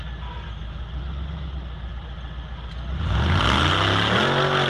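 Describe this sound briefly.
Rock-crawling buggy's engine running low and steady.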